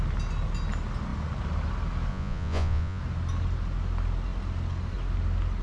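Low, gusting rumble of wind buffeting the microphone outdoors, with a single sharp click about two and a half seconds in.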